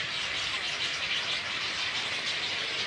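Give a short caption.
Dense, steady chorus of many birds chirping and calling at a nesting rookery.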